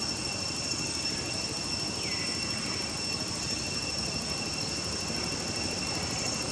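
Insects droning steadily at a constant high pitch over a steady low rushing noise, with one short falling call about two seconds in.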